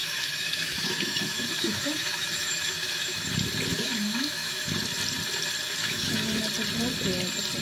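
Bathtub tap turned on suddenly and then running steadily, its stream splashing into a plastic water pistol held under the spout to fill it.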